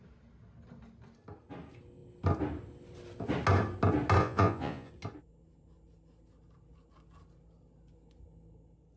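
Knocks, clatter and rustling from handling a whole raw fish in an enamelled baking dish, with a run of sharp knocks about three and a half to four and a half seconds in.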